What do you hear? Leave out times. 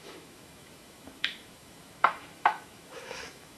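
Small porcelain tea cups and a glass pitcher clinking against each other and the tea tray: about six short, sharp clicks.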